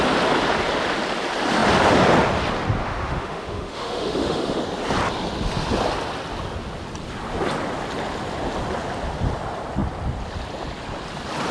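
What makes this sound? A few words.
ocean waves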